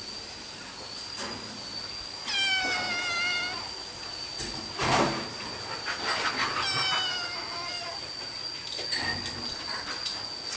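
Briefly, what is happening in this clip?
Kittens play-fighting.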